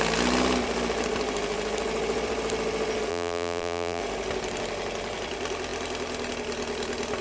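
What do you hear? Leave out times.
VW Baja Bug engines running and revving while driving off-road on a dirt trail, the pitch rising and falling with the throttle.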